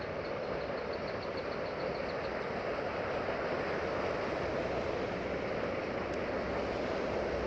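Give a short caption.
Two LDE2100 diesel-electric locomotives with Sulzer engines working hard at the head of a freight train, getting louder as they approach.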